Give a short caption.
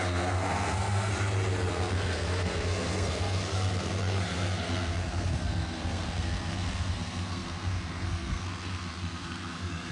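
Joyance 16L multirotor agricultural sprayer drone's propellers humming loudly close by.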